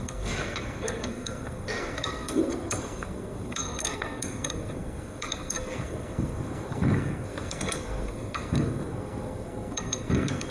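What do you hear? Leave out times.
Metal hand tools clinking, scraping and knocking at irregular moments as a puller is fitted with spanners to the shaft end of a Tesla Model S drive motor, to draw out its rotor.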